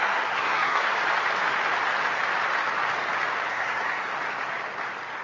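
Audience applauding, holding steady and then dying away over the last couple of seconds.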